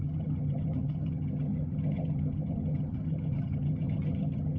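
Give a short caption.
Ford F-150 pickup's engine idling, heard at the tailpipe.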